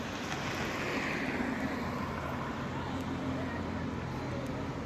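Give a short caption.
Road traffic: a steady noise of motor vehicles on a wide multi-lane road, with a low engine hum underneath.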